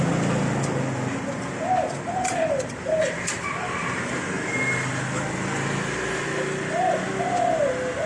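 A dove cooing in two short phrases of arched notes, one about a third of the way in and one near the end, over a low steady hum. Two sharp clicks come about two and three seconds in, from wiring being handled inside the copier.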